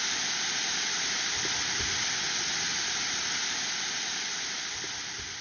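Small waterfall on Sausal Creek, running with rainy-season flow, rushing and splashing steadily; it fades away near the end.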